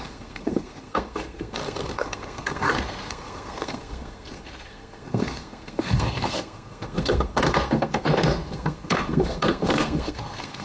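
Handling noise of plastic and metal cabinet fittings being worked by hand: scattered clicks, scrapes and rustles, with a quick run of sharper clicks in the last few seconds.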